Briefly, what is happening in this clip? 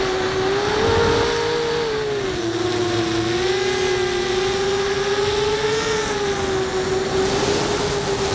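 Brushless motors and 5-inch props of an FPV racing quadcopter (Brotherhobby Returner R5 motors, HQProp 5" props) giving a steady whine in flight, with wind noise.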